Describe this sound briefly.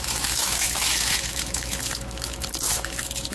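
Clear plastic wrapping being peeled and crinkled off a hard zippered case, an irregular crackling with a few louder crackles along the way.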